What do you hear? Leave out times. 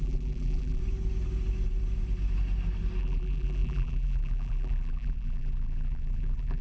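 Yamaha VMAX SHO 225 hp V6 four-stroke outboard driving a Ranger Z119 bass boat at speed over the rush of water, heard close up from the stern.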